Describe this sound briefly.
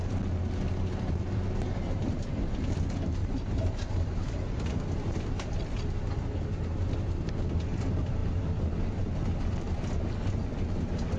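Steady low engine drone and tyre noise of a tour coach driving on a gravel road, heard from inside the cabin, with a constant crackle of small stones under the wheels.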